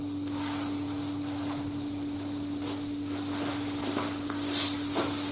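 A steady low electrical hum with a few faint rustles and soft clicks of a person shifting on a bed and handling clothing.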